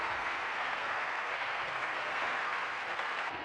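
Audience applauding steadily, the clapping falling away shortly before the end.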